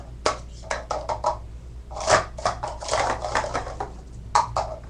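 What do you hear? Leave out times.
Plastic Speed Stacks sport-stacking cups clicking and clattering as they are quickly stacked up into pyramids on a tiled ledge, in irregular runs of rapid taps.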